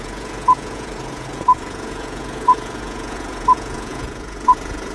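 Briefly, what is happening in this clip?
Film projector running with a steady clatter, under the beeps of a film countdown leader.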